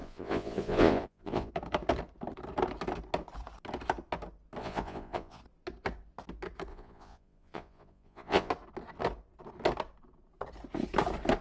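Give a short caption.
Rapid, irregular knocks and clatter of kitchenware being handled on a hard surface.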